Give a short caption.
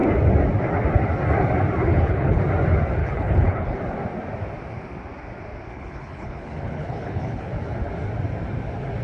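Steady low engine rumble that swells and fades.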